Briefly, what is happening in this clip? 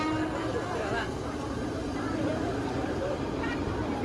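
KRL Commuterline electric train rolling slowly past on the track with a steady running rumble.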